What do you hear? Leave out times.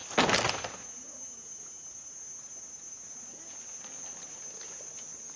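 A steady high-pitched insect buzz.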